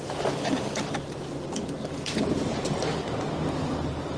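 Scattered light metallic clicks and taps as a socket is fitted onto a freshly repaired Facom ratchet and the ratchet is set onto a bolt, with the sharpest click a little over two seconds in.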